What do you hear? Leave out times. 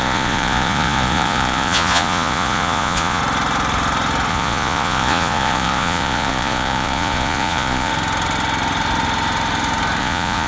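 Mitsubishi MyBoy MMR60 tiller's small engine running steadily, with a few sharp clicks over it.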